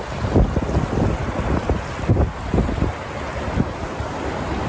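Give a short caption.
Wind buffeting the microphone in uneven gusts, over the rush of river water.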